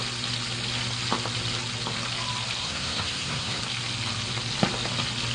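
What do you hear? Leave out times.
Salmon head pieces frying in oil in a pan: a steady sizzle with scattered pops and crackles.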